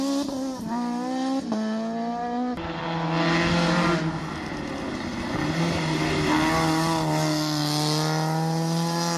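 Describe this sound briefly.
Rally car engines revving hard through a hairpin. The engine note climbs and drops again and again as the cars brake, change gear and accelerate out of the corner.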